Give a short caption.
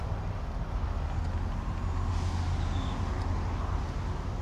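Steady low vehicle rumble outdoors, with a few brief faint high chirps.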